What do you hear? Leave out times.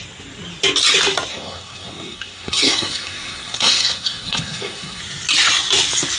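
Metal spoon clinking and scraping against an aluminium pan while duck pieces are stirred in spice paste, in irregular knocks and scrapes, a few sharper clinks among them.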